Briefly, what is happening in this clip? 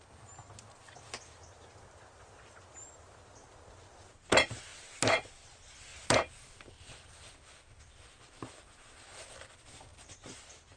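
Hand work at a cooking table.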